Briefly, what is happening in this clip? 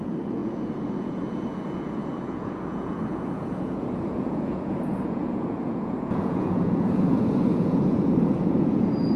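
City trams running on street track: a steady low rolling and running noise of wheels on rails and traction motors.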